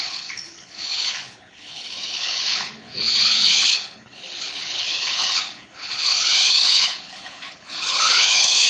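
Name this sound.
RC car motor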